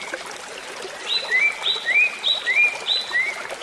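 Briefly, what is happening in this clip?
Stream running with a steady rush of water, while birds sing several short phrases of quick repeated chirping notes.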